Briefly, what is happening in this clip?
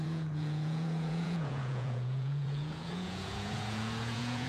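Toyota Land Cruiser pickup's 4.5-litre engine revving hard under load as the truck labours through deep mud, the pitch climbing, holding high and falling back several times as the driver works the throttle.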